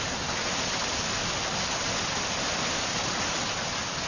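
Hail and rain falling in a steady, dense hiss.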